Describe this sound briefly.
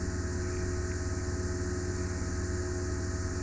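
A steady low hum with a faint, even high hiss over it, unchanging throughout; no distinct chewing or crunching stands out.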